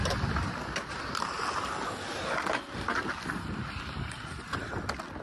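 Inline skate wheels rolling over concrete: a steady rough rumble with a few sharp clicks and knocks from the wheels and frames.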